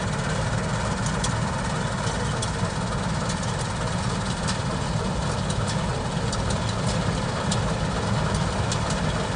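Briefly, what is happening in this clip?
Rice combine harvester running steadily as it harvests toward the listener: a continuous engine and machinery drone.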